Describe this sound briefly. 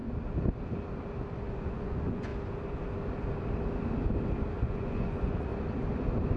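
CrossCountry HST Class 43 power car's MTU diesel engine, running as the train approaches slowly: a steady low rumble with a steady whine.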